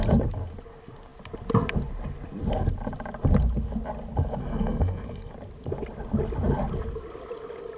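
Water noise heard underwater through a speargun-mounted camera: an uneven low rumble of water moving past the housing, with a few dull knocks.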